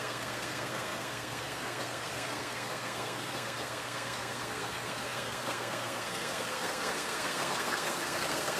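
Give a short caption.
Steady mechanical hum and hiss of a Fanuc Robocut α-0iC wire EDM running with its dielectric pump and chiller on as its axes are jogged.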